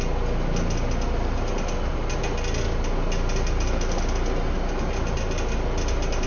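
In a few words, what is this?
floor machine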